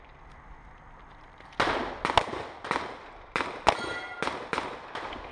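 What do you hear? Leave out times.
Handgun shots fired in quick strings at a competition stage.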